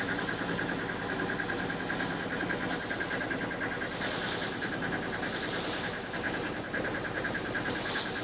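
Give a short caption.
A boat's engine running steadily at an even, rhythmic pace, heard from on board the vessel.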